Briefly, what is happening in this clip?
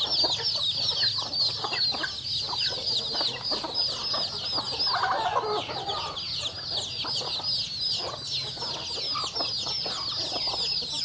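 Chickens feeding: chicks peeping non-stop in a dense, high chorus.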